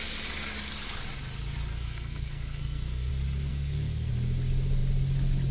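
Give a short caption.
Car engine and tyres heard from inside the cabin while driving on a rough unpaved gravel road.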